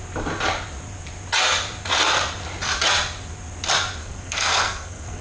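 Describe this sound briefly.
Steel trowel scraping mortar across the back of a porcelain tile strip in about fifteen short, irregular strokes.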